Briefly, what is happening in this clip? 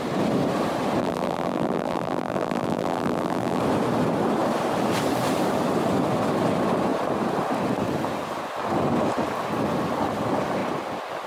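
Vehicle driving along a rough two-track road: a steady rushing noise of tyres and the moving vehicle.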